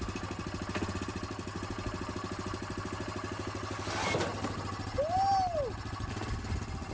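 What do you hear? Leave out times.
Yamaha ATV engine running steadily at low revs while the quad is ridden across a wooden trailer deck.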